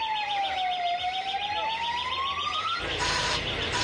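Vehicle siren wailing, one slow sweep down and back up in pitch, followed by about three short on-off alarm beeps.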